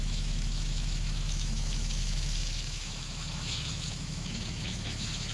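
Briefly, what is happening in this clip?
Garden hose spray nozzle jetting water onto a cast-aluminum anthill sculpture to wash the dirt off: a steady hiss and splatter of water.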